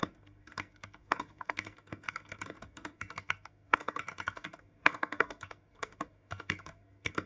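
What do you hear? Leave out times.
Typing on an iKBC Poker 2 60% mechanical keyboard with Cherry MX Red switches and PBT keycaps: rapid runs of key clicks in bursts, with short pauses between words and lines.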